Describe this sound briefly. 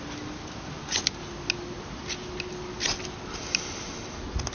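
Ferro rod struck again and again with a steel edge, about a dozen short sharp scrapes at uneven intervals, throwing sparks onto fine wood shavings to light a fire that is slow to catch. A fly or bee buzzes steadily close by.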